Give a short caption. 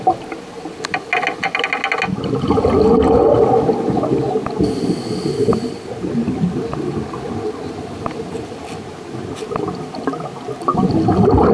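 A scuba diver breathing through a regulator underwater.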